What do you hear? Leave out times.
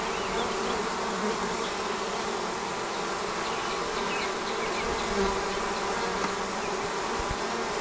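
Steady hum of a honeybee swarm clustered at the entrance of a nucleus hive, the bees buzzing as they move up out of the net into the hive.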